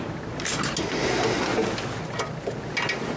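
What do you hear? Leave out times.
Wrenches clicking and scraping on a camber bolt and its nut as the bolt is turned.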